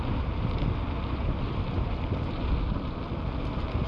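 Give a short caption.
Steady wind rushing over the microphone of a camera on a moving mountain bike, with a low rumble and a few faint clicks.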